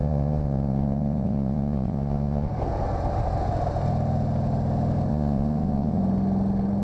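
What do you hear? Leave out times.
Motorcycle engine pulling uphill, its pitch rising several times as it accelerates through the gears.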